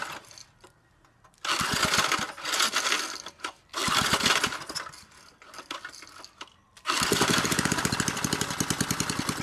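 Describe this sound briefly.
Briggs & Stratton 3 hp horizontal-shaft single-cylinder engine being pull-started over and over.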